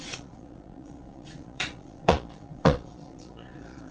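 A deck of playing cards being cut by hand, giving a few short sharp taps and clicks, the two loudest about two and two and a half seconds in.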